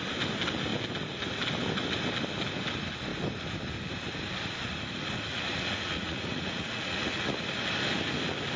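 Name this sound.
jet engine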